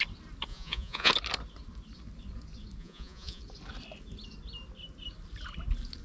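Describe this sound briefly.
Large land snail shells being handled and dropped into a plastic basin: scattered clicks and clacks of shell against shell and plastic.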